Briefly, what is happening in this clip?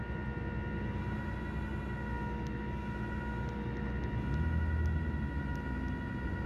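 Ford Super Duty service pickup's engine running under load with a steady high whine as the truck creeps out of soft, sunken lawn.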